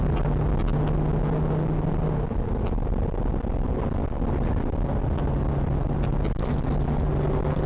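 BMW 120d's four-cylinder turbodiesel heard loud from inside the cabin at track speed, a steady engine drone over road and wind noise. The drone eases from about two seconds in and comes back about four and a half seconds in, with frequent sharp clicks throughout.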